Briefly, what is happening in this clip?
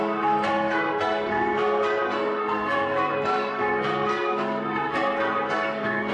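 Four church bells ringing together in a cross rising pattern, struck in quick succession with their tones ringing on underneath: three bronze bells cast in 1929 and tuned C♯, E and F♯, with a simulated smallest bell in A♭ added.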